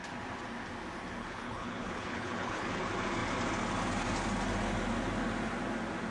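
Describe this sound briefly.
Road traffic: a motor vehicle passing.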